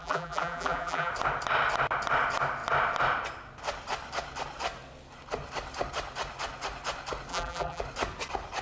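Chef's knife rapidly chopping a tight bundle of fresh coriander on a wooden cutting board: quick, even knife strikes on the board, several a second, with the crunch of leaves and stems. It eases off for a moment near the middle, then carries on at a slightly slower, steady pace.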